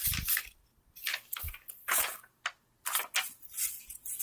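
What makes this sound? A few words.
cardboard box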